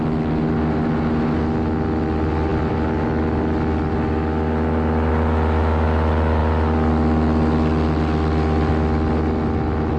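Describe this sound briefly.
Parajet Maverick paramotor's Vittorazi Atom 80 single-cylinder two-stroke engine and propeller running steadily in flight, close up. Its pitch rises and falls slightly a few times.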